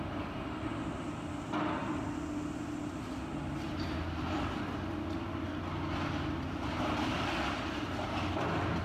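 Excavator on a demolition site: its diesel engine runs steadily while it breaks up and moves rubble, with two sharp crashes of debris, about one and a half seconds in and near the end.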